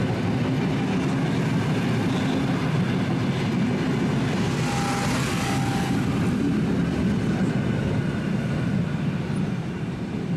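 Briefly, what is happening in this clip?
A train running past at close range: a steady, loud rumble of wheels on rail.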